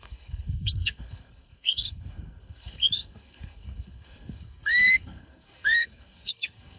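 A shepherd's whistle commands to a working sheepdog: a run of about seven short whistles a second or so apart, some short rising chirps and some swooping up high then dropping. The loudest, a long up-and-down swoop, comes about half a second in.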